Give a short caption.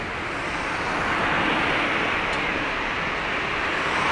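Cars passing close by on a street.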